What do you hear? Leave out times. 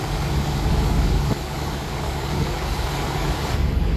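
Semi truck's diesel engine running with road noise, heard from inside the cab.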